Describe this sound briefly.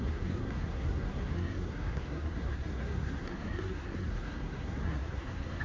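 Steady rain falling through a thunderstorm.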